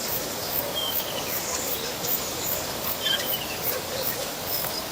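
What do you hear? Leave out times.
Steady outdoor ambience with a soft even hiss and a few faint, short bird chirps scattered through it.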